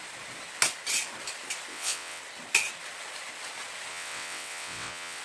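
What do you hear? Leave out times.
Steel spoon clinking and scraping against a metal bowl as fried rice is scooped up, in short clusters of sharp clicks, over a steady faint background hiss.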